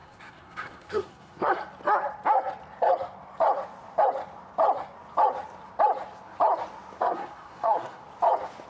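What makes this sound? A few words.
dog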